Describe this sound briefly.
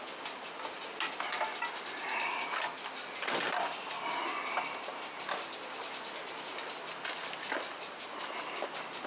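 Steady, rapid, high-pitched chirping of an insect in the background, with a few sharp clicks and knocks of something being handled.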